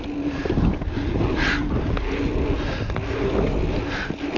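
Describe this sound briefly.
Wind buffeting the microphone while a mountain bike rolls fast along a dirt flow trail, with the tyres rumbling on the packed dirt and knocks and rattles as the bike goes over the bumps and berms.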